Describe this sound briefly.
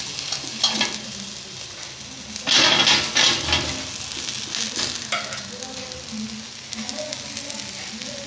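Flat metal spatula scraping against a black griddle pan (tawa) as an omelette is lifted and turned, with frying sizzle underneath. The scrapes come in short bouts.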